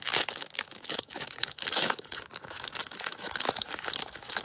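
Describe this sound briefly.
Foil wrapper of a 1994 Fleer Ultra football card pack crinkling and tearing as it is worked open by hand. A few faint clicks come first.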